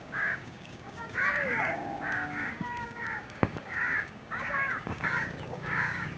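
Crows cawing over and over, about nine short harsh caws, with thinner chirps and whistles from other birds in between and a couple of sharp clicks.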